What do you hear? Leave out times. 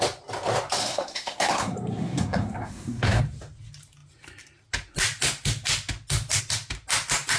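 A knife point stabbing again and again through the plastic film lid of a frozen ready-meal tray.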